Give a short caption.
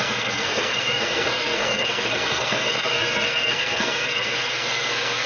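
Electric hand mixer running steadily, its beaters churning a thick mash of sweet potato in a stainless steel bowl.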